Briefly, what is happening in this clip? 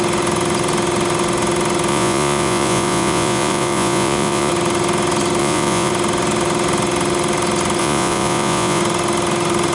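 Regular 8 mm film projector running: a steady mechanical hum with a constant whine.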